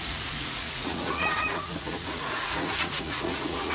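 Forced-air pet dryer (water blower) blowing a steady, loud hiss of air through its hose onto a wet Shiba Inu's coat. A brief high whine from the dog comes about a second in.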